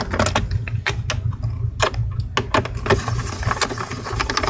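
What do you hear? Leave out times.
Phillips screwdriver backing screws out of a laptop's plastic bottom cover: a run of small, irregular clicks and ticks.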